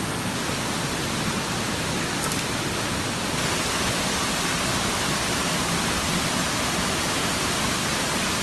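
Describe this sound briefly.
Steady rush of a mountain stream pouring over rocks, with a few faint clicks.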